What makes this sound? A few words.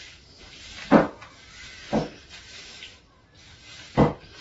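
puppy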